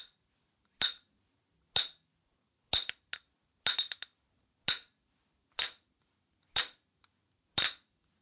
metal hammer clink
Metal hammer striking metal bar making a harsh clinking sound
clink, metallic